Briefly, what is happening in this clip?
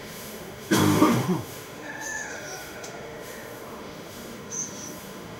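Small birds chirping in short, high calls several times.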